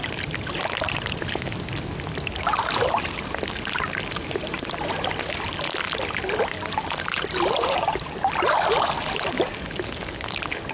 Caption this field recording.
Vaguelettes dans un tapis de roseaux brisés. Enregistreur Teac Tascam DAP1 extrait d'un CDR consacré aux vagues du lac du Bourget, Allures de vagues.